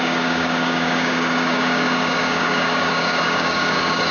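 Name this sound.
metal lathe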